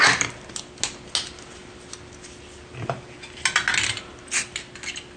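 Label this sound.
spray can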